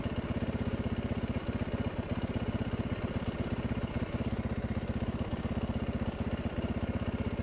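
Yamaha 450 dirt bike's single-cylinder four-stroke engine idling at standstill, with a steady, even beat.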